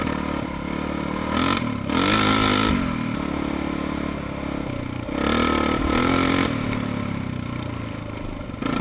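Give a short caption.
Single-cylinder dirt bike engine heard from the rider's helmet, revving up and dropping back again and again as the throttle is worked along a rough trail, with rattling from the bike over the bumps.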